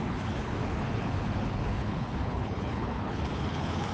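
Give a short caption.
Steady city road traffic.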